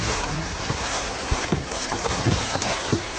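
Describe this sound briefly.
Fast, choppy river water rushing and splashing around a kayak's bow as it runs a riffle, with irregular slaps of water against the hull and wind buffeting the microphone.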